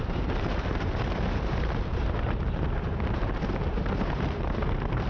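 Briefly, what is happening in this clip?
Air-cooled VW Beetle flat-four engine running steadily while driving, heard inside the cabin.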